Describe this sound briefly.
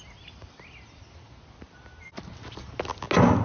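A few faint high chirps.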